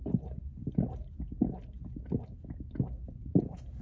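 A person gulping water from a plastic bottle, a long run of soft swallows about every half-second.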